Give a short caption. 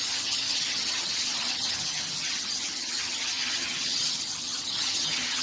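Gravity-feed paint spray gun spraying paint onto a wall: a steady hiss of compressed air and atomised paint.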